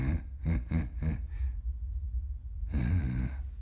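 A man's voice making short wordless sounds: a quick run of four or five chuckles or hums about a second in, then a longer sigh-like "mm" near the end. A steady low hum runs underneath.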